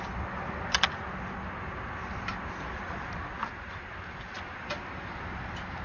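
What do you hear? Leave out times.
Steady low hum of a running vehicle engine, with scattered sharp clicks and knocks of plastic edge protectors being set on the load's top edge with a pole.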